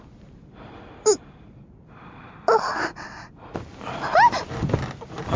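A girl's voice making soft gasps and short breathy sounds: three brief pitched ones spaced about a second and a half apart, the loudest rising then falling in pitch, then a breath near the end.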